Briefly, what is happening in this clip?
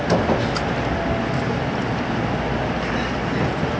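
Cabin noise of a Tokaido Shinkansen train: a steady rumble of wheels on rail.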